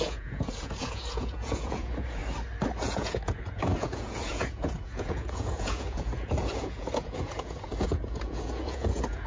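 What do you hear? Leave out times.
Cardboard Funko Pop boxes being handled and shifted on a metal store shelf: irregular knocks, taps and scrapes over a steady low hum.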